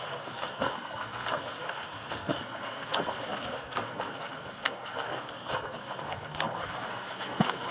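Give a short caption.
A swimmer's front-crawl strokes splashing in lake water, irregular splashes over a steady wash of water, growing louder as the swimmer comes closer.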